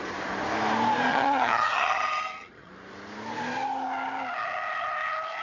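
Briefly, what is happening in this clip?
BMW M440i's turbocharged inline-six engine in a series of track clips.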